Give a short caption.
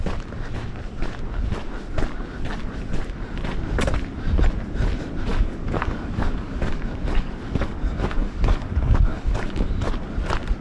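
Footsteps crunching on a gravelly dirt trail, at a steady walking pace.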